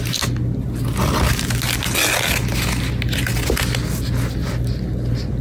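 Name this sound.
paper pages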